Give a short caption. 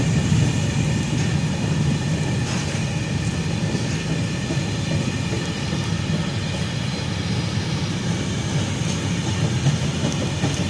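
A long freight train of high-sided open wagons rolling past at close range: a steady, unbroken rumble of steel wheels on the rails.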